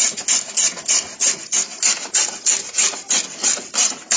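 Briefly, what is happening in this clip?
Hand socket ratchet turning a headlight mounting bolt.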